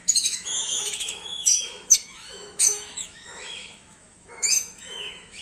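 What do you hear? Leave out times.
Caged red-rumped parakeets chirping and calling in rapid, high-pitched bursts.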